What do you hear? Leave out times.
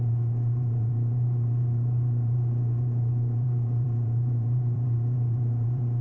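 Benchtop metal lathe running steadily, its motor and gear train giving a loud, constant low hum as it turns and cuts a cast lead workpiece.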